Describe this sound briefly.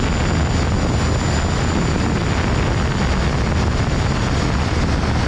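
A light aircraft's piston engine and propeller running steadily in flight.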